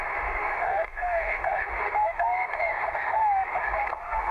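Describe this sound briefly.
A distant station's voice received over the radio on the 11-metre band and heard through the transceiver's speaker: thin, narrow-band speech half buried in steady static hiss. It is the reply to the request for operator name and location.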